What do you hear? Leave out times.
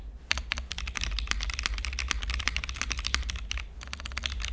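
Fast, continuous typing on a Vega custom mechanical keyboard fitted with retooled Cherry MX Black linear switches and GMK keycaps, with no foam in the case. The key clacks run in a dense stream.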